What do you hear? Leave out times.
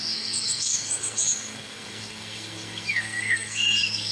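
Several songbirds singing, with overlapping chirps and trills.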